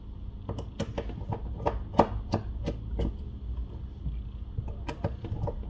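Light, sharp clicks and ticks, roughly three half a second in two runs, from a precision Phillips screwdriver and tiny screws as the screws are worked out of a phone's plastic midframe.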